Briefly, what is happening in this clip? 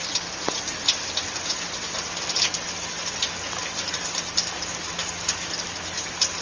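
Steady rain falling.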